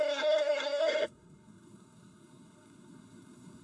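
Galaxy radio's speaker playing a received signal: a steady whistle tone over loud static that cuts off suddenly about a second in, leaving a faint hiss.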